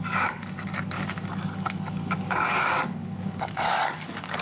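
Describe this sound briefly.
Deba kitchen knife shaving a block of ice into a long ice spear: irregular rasping scrapes, stroke after stroke, over a steady low hum.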